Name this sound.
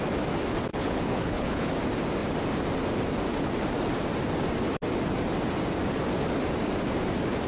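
river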